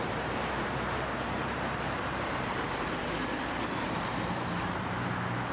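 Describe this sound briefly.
Steady road traffic: heavy lorries, vans and cars passing close by, diesel engines running over continuous tyre noise.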